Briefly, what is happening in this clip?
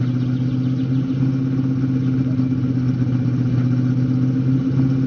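Car engine running at a steady fast idle.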